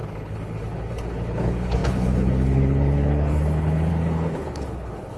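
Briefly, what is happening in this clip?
Ford Ranger 3.0 Power Stroke diesel pickup driving, heard from inside the cab.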